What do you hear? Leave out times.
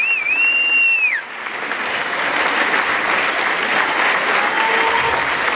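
Audience applauding steadily, with voices calling out over the clapping.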